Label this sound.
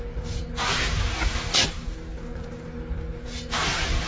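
shovel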